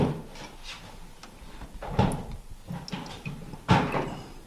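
Scattered light knocks and clicks, about five spread over the few seconds, from plastic centrifuge tubes, their screw caps and a plastic test-tube rack being handled while venom is pipetted into a tube.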